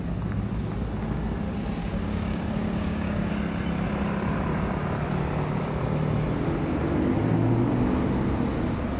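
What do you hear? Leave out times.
City street traffic: cars and motorbikes running and passing.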